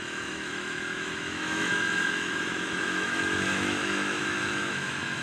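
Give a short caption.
Dirt bike engine heard from the bike itself on the move, the rider opening and closing the throttle several times.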